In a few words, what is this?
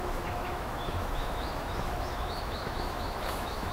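bird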